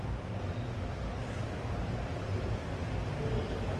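Steady background noise of a large auditorium during a pause in the judge's calls: an even rumble and hiss with no distinct event.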